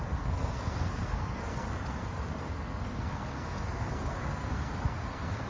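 Road traffic: cars driving past, a steady rumble of engines and tyres.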